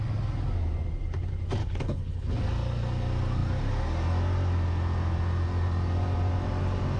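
Side-by-side UTV engine running under the rider, slowing to a stop, then pulling away and picking up speed from about three and a half seconds in. A few knocks and rattles come about one and a half seconds in.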